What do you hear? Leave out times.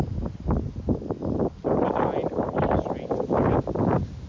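A person talking, with wind rumbling on the microphone.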